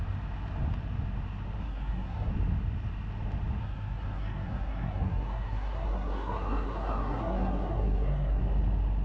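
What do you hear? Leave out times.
Mini excavator's diesel engine running steadily as it hauls a steel pulling cable through the trench.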